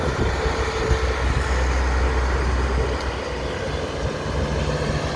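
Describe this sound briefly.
Hitachi tracked excavator's diesel engine running steadily while it digs and swings loads of wet mud.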